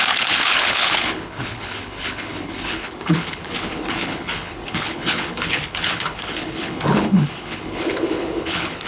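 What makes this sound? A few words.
baking paper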